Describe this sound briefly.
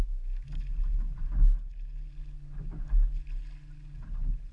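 Water slapping against a small boat's hull, with irregular low thumps and knocks. A low hum comes and goes several times.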